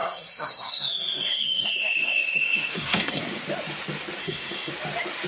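Fireworks tower (castillo) going off: a whistling firework sounds with a falling pitch for about three seconds, then a single sharp bang about halfway through, over the hiss and crackle of showering sparks.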